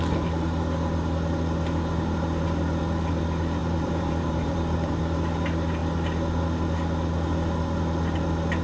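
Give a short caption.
Start-up blower of an Ekomobiili wood-gas generator running with a steady hum, drawing gas through the gasifier while it heats up before a drive. A few faint clicks are heard over it as fittings on the unit are handled.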